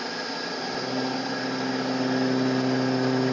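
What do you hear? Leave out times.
Grizzly vertical milling machine running.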